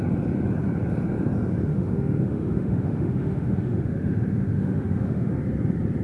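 A steady low rumbling noise with no distinct events.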